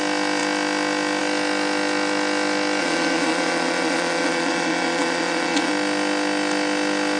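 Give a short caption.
Krups Nespresso capsule machine brewing, its pump humming steadily as coffee runs into the mug.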